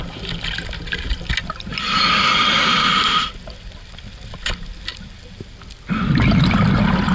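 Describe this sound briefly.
Scuba diver breathing through a regulator underwater.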